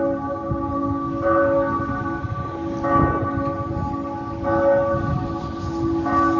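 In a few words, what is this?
church bell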